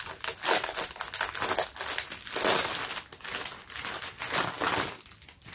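Thin clear plastic bags crinkling in irregular rustles as small sachets of round diamond-painting drills are pulled out of a larger plastic bag and handled.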